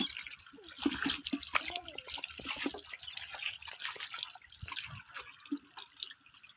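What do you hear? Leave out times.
Footsteps squelching and splashing through shallow water over soft mud, with irregular wet slaps and drips.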